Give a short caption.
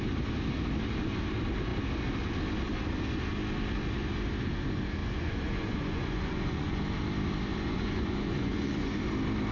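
Brixton BX5 motorcycle engine running under way.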